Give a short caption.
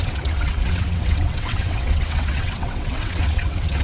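Water trickling steadily into a garden pond, with a low rumble underneath.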